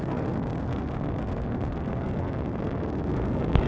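Steady low rumble of the Ares I-X's four-segment solid rocket motor in flight. There is a brief click just after the start and another near the end.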